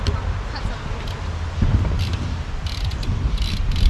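BMX bike rolling across a ramp: a steady low rumble of the tyres on the ramp surface, with light clicks and rattles from the bike.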